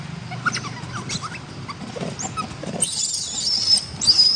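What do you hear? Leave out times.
Young macaques squeaking and squealing in short high-pitched bursts.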